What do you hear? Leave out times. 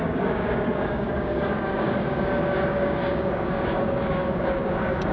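Jet noise from a Boeing 787-8 Dreamliner's two GEnx-1B turbofans at takeoff-climb thrust as the airliner passes overhead and climbs away.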